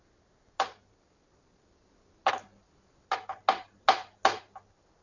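Scattered sharp clicks and taps, like computer keys or a mouse: one about a second in, then a quick run of about six near the middle and toward the end, with near silence between them.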